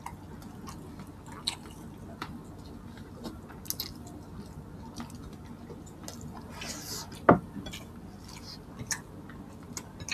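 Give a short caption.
Close-miked eating sounds: chewing of pork and rice eaten by hand, with many scattered light clicks of bones and dishes on a glass-topped table.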